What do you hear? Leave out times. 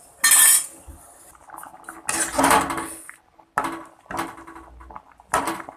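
A metal utensil clinking and scraping against a metal kadai of cooking dal and bottle gourd.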